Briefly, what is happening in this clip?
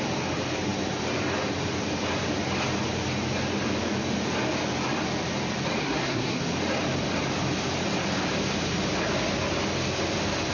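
Peanut oil press and roasting machinery running steadily: a loud, even mechanical din with a low hum.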